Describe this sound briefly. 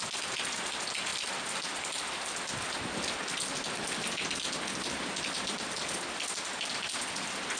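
Steady rain falling.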